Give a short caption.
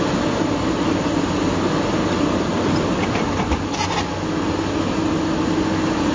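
Heavy diesel engines running steadily under load, chiefly the JCB JS210 crawler excavator's engine at close range as its bucket pushes a Tata 3718 tipper stuck in mud, with two brief knocks along the way.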